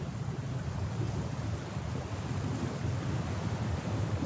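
Steady rush of wind and small sea waves against shore rocks, an even noise with no distinct events.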